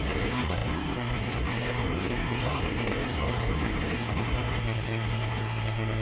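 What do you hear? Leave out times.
Cessna 152's four-cylinder Lycoming engine and propeller droning steadily, heard from inside the cockpit during the landing approach.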